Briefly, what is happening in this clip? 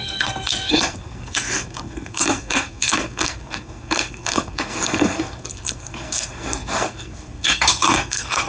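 Close-up chewing and crunching of salted marsh crab (ba khía) wrapped in lettuce and herbs, with irregular crunches throughout.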